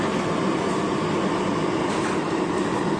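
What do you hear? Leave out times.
Steady, loud rushing kitchen noise with a few faint clicks: the even din of a working restaurant kitchen, such as an extractor fan and cooking.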